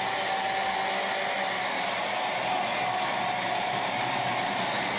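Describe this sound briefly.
Handheld hair dryer running steadily as it dries hair, a steady whine over the rush of air.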